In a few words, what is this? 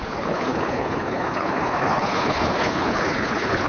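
surf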